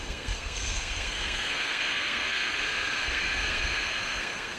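Surf breaking and washing on a shingle beach, swelling to its loudest in the middle and easing off near the end, with wind buffeting the microphone.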